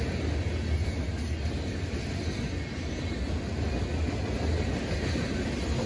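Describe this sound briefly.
Freight train of covered hopper cars rolling past close by: a steady, loud noise of steel wheels running over the rails.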